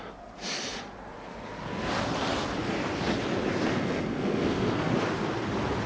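Wind and sea waves as a steady rushing noise, growing a little stronger in the first two seconds and then holding steady.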